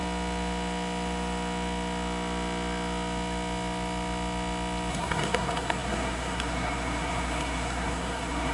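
BlackJack BK4050 hot air rework station's blower running steadily with a constant hum, during the low-temperature preheat stage of a BGA reflow. A few light clicks and knocks come about five to six and a half seconds in.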